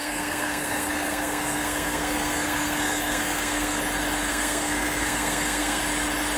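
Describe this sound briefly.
Hot air rework station blowing steadily, a fan hiss with a constant hum, while inductors are reflowed back onto a laptop motherboard.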